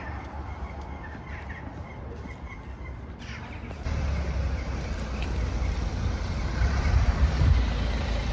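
Outdoor ambience with a few faint bird calls; from about three and a half seconds in, wind rumbles on the microphone and grows louder.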